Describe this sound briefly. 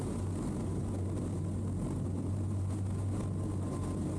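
Twin Suzuki outboard motors running steadily under load while towing a boat, a constant drone with the rush of the churning wake behind them.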